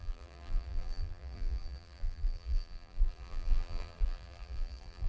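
Wind buffeting the microphone: uneven low rumbling gusts, with a faint steady high-pitched tone underneath.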